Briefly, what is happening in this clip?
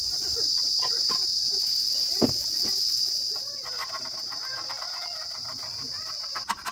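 A steady high-pitched drone of insects, with scattered clinks and knocks of hand tools on a steel bench frame.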